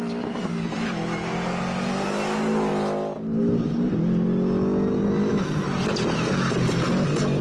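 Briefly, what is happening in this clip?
Subaru Impreza rally car's flat-four engine revving hard as it is driven through a tight circuit, its pitch climbing and falling repeatedly with gear changes and corners.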